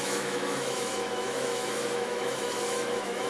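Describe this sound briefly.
Ankarsrum Assistent stand mixer running steadily, its motor turning the stainless steel bowl of dough against the roller arm, a steady hum with a few fixed tones. This is the mixing stage, working yeast into a double batch of dinner-roll dough before kneading.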